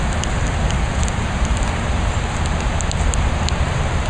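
Steady outdoor noise with a low rumble and a hiss, broken by scattered light crackles and ticks.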